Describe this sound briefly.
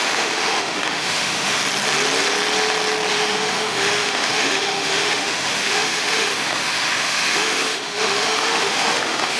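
Several demolition derby car engines revving hard at once, their pitches repeatedly rising and falling over one another.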